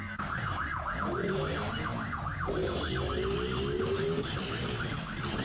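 A siren warbling rapidly up and down, about four to five sweeps a second, over a motorcycle engine under hard acceleration. The siren fades about halfway through as the engine note climbs in pitch.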